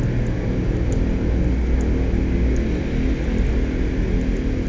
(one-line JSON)
{"title": "Střelecký ostrov, Prague - traffic in a rusty tube", "date": "2012-10-04 12:15:00", "description": "traffic on Most Legií bridge, heard from within a rusty tube on Střelecký ostrov island. recorded during the Sounds of Europe Radio Spaces workshop.\n(SD702, DPA4060)", "latitude": "50.08", "longitude": "14.41", "altitude": "191", "timezone": "Europe/Prague"}